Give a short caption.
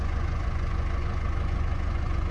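Mahindra Arjun 555 DI tractor's four-cylinder diesel engine running steadily at a low, even speed, with a fast regular low pulse.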